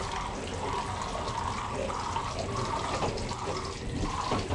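Water running steadily and splashing while greenhouse plants are watered.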